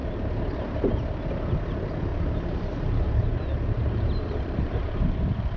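Flatbed rollback truck's engine idling as a low, steady rumble, with a few faint bird chirps.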